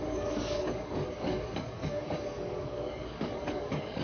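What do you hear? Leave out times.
Metro-North passenger coaches rolling past close by, their wheels clicking over rail joints.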